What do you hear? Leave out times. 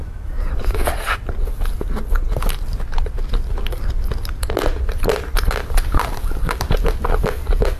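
Cake being eaten up close: continuous crunching and chewing.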